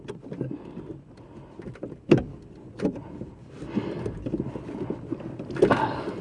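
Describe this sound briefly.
Wrench and hardware clicking and knocking against metal under a dashboard as a brake booster is fastened at the firewall and its pushrod is hooked onto the brake pedal, with rustling handling noise between the knocks.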